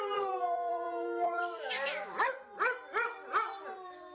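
An English setter howling along with a woman's imitation howl: long held howls for about two seconds, then a quick run of short rising howls, about two or three a second.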